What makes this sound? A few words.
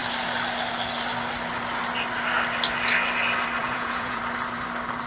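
pouring water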